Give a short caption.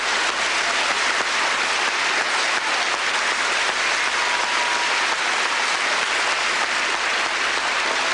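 A large audience applauding steadily and loudly in a long standing ovation.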